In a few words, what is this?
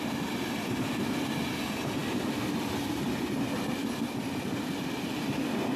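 freight train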